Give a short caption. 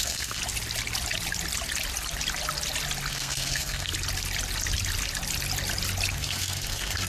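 Small forest stream flowing, a steady trickling and splashing.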